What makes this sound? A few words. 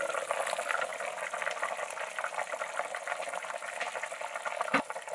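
simmering stew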